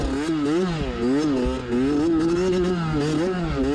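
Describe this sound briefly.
Dirt bike engine ridden hard over rough ground.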